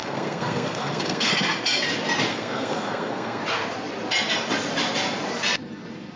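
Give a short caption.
Clinking and rustling of plastic trays, a bottle and packaging being handled, over a steady background of room noise.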